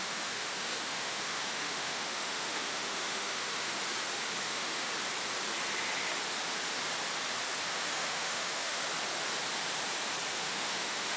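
Steady rush of water running through a rocky gorge, with a sharp click just after the start and two more near the end.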